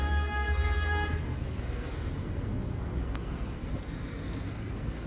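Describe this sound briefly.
Street traffic running steadily.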